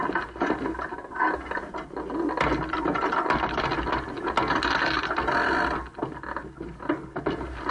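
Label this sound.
sailboat winch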